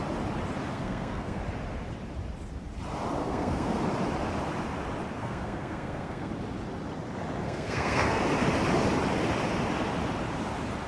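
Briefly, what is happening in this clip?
Ocean surf.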